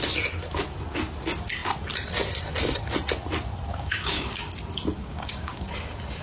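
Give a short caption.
Close-miked eating: chewing and wet mouth sounds, with many sharp, irregular clicks, along with wooden chopsticks tapping a ceramic bowl.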